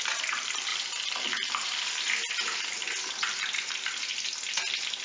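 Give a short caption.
Chicken kababs deep-frying in hot oil in a steel kadai: a steady crackling sizzle.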